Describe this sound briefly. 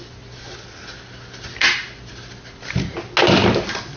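Cardboard and tools being handled on a workbench during hot-glue assembly.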